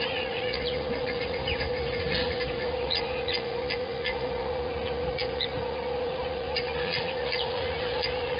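Outdoor ambience: a steady hum with many short, sharp clicks scattered irregularly through it.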